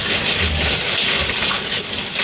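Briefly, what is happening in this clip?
Metal spoon scraping and clinking against a plate of rice while eating. Scattered light clicks are heard.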